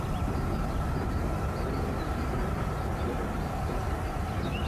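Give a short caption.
Outdoor field ambience.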